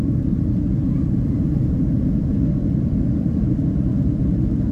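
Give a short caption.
Steady low rumble inside the passenger cabin of a Boeing 767-300: engine and airflow noise, even and unchanging throughout.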